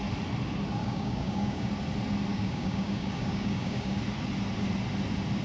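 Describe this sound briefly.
Gas furnace running steadily, a constant hum with the rush of its fans, being test-run after a pressure-switch alarm was cleared.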